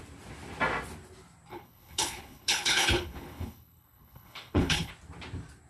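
Irregular knocks and clatters of stockroom items being handled and put down, with a dense cluster of clattering about three seconds in and a sharp knock just before five seconds.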